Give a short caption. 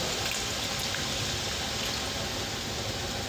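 Steady sizzling hiss of ground meat and vegetables cooking in a pan on a stovetop.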